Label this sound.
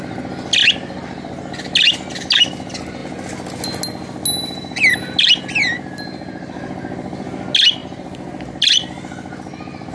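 budgerigar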